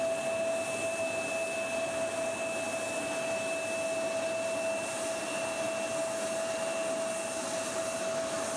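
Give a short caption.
Bombardier CRJ-700 taxiing, its two rear-mounted GE CF34 turbofans running at taxi power with a steady rush and a high, steady whine.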